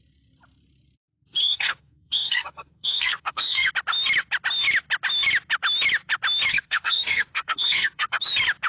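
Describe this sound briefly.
Grey francolin (teetar) calling: a rapid run of loud, shrill repeated notes, each dropping in pitch.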